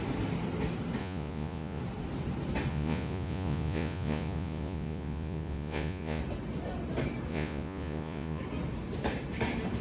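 An Indian Railways electric locomotive and its red passenger coaches run past along the platform. There is a steady loud rumble of wheels on rails, with sharp clacks as the wheels cross rail joints, most of them in the second half.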